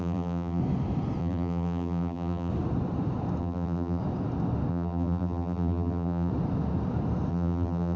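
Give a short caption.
Steady road noise of a car driving at highway speed, heard from inside the cabin: an even rumble of tyres and engine.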